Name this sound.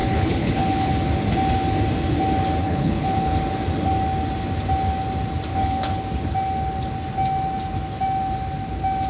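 crossing signal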